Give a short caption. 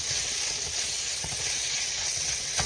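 Shredded pulled pork frying in a nonstick pan, sizzling steadily, while a wooden spatula stirs it with scattered scrapes and knocks against the pan.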